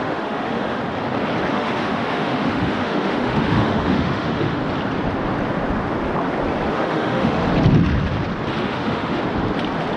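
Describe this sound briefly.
Rushing whitewater of river rapids around a canoe, with wind buffeting the microphone and a few knocks as the canoe's stern strikes rocks.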